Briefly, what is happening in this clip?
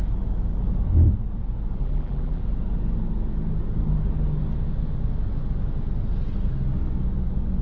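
A car's steady low rumble of engine and road noise while driving.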